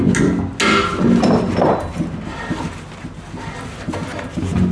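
Adjustable pliers turning a brass threaded bushing out of a cast-iron radiator: sharp metal clicks and scrapes about a second in and again near two seconds, with short pitched creaks around them. The slotted bushing is coming loose easily.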